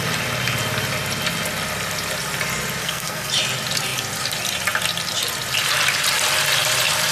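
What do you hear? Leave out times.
Pork slices with garlic sizzling and crackling as they shallow-fry in hot oil in a frying pan.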